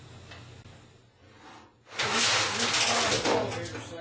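A power tool running loudly for about a second and a half, starting about two seconds in, as nuts and bolts are run onto the flange of a shot blast machine's elevator head section.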